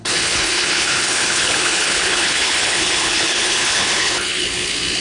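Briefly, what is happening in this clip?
Belt grinder sanding a steel axe edge, a steady rasping hiss.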